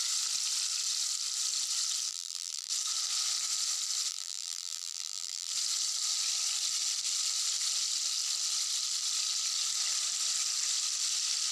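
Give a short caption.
Marinated chicken pieces sizzling steadily as they shallow-fry in hot groundnut oil in a kadai.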